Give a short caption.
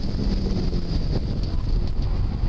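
Toyota MR2 Spyder's 1.8-litre four-cylinder engine running hard through an autocross run, heard from inside the car, its pitch rising and falling with the throttle.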